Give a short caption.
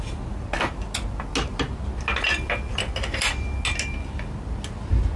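Irregular metallic clinks and clicks of steel bolts, nuts and hand tools being handled and fitted, scattered through the whole stretch with a few louder knocks.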